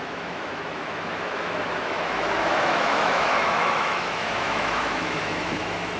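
Steady low engine drone from a small passenger ferry underway, under a rushing noise that swells in the middle and fades again. A short knock comes near the end.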